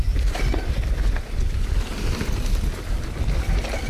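Wind buffeting the microphone as a mountain bike descends a dirt trail at speed, with tyres running over dirt and scattered clicks and rattles from the bike.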